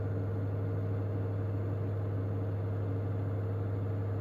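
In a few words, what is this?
tractor engine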